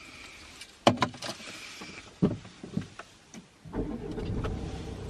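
A car being switched on: a high steady tone for about two seconds, a few clicks and knocks from the controls, then the engine starts about three and a half seconds in and runs steadily.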